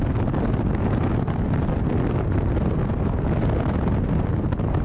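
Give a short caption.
Riding noise of an Indian Springfield motorcycle at steady road speed: wind rushing over the microphone over a low, even rumble of road and engine, unchanging throughout.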